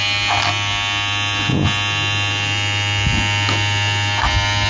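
Kemei KM-1986 hair clipper motor running steadily on a test run after its on/off switch was replaced, a steady electric buzz. A few short knocks sound over it, the loudest about two seconds in.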